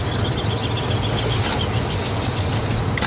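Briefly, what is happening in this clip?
Outdoor field-recording ambience.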